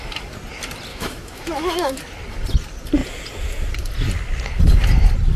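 Child bouncing on a trampoline: dull thumps of the jumping mat, the loudest about four and a half seconds in as he lands flat on his front. A short vocal sound from the child comes about one and a half seconds in.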